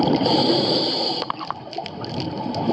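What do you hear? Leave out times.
Scuba diver's exhaled bubbles bubbling and rumbling past an underwater camera housing in repeated surges.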